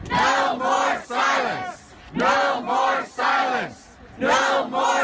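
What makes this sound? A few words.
crowd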